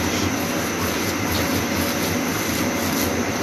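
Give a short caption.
A steady mechanical rumble with a low hum runs throughout. Now and then come faint soft squelches of a hand kneading mashed potato and shredded chicken in a glass bowl.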